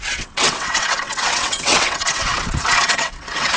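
Steel hand tools scraping and crunching through gravelly soil: a couple of short scrapes, then a steady scrape of grit and stones for about three seconds.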